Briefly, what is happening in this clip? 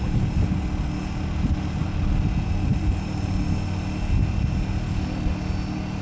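Radio-controlled model helicopter flying overhead: a steady whine from its motor and rotor blades over irregular low rumbling.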